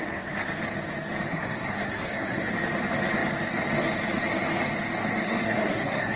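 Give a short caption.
Homemade pressurized gasoline torch, built to fire a model boat's steam boiler, burning at full output: a steady rushing flame noise with a high whistle running through it.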